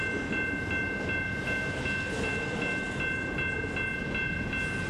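Double-stack intermodal train's container well cars rolling past close by: a loud, steady rumble of steel wheels on rail. Several steady high-pitched tones ring through it, some pulsing a few times a second.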